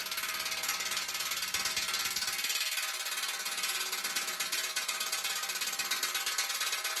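Impact wrench hammering steadily on a bolt, with the steel of the cutter deck ringing along with the rapid blows. It cuts off abruptly right at the end, leaving the metal ringing.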